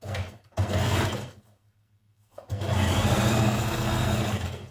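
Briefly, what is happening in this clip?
Electric domestic sewing machine stitching in stop-start runs.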